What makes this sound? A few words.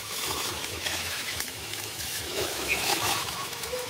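leaf rustling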